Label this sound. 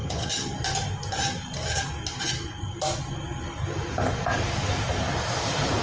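tongs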